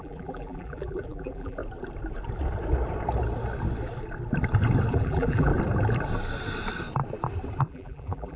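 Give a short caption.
Scuba regulator breathing heard underwater.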